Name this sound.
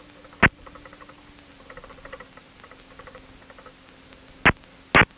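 intercom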